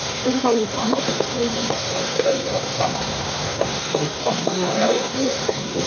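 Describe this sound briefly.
Land snails in their shells sizzling as they are stir-fried in a wok, with a wooden spatula scraping the pan and shells clicking against the metal.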